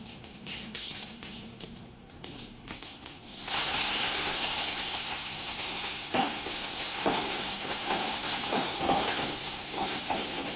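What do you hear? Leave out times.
Green chillies frying in hot oil in an aluminium kadai.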